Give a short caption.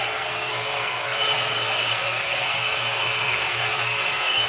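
Philco Soft Beauty Rose 1200 W hot air brush switched on.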